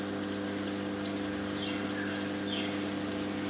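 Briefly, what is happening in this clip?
Reef aquarium pump humming steadily, with a light wash of moving water and a few faint, short chirps.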